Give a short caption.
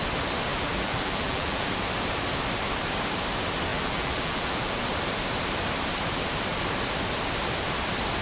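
TV static: a steady, even hiss of white noise, strongest in the high frequencies, with no tone or rhythm in it.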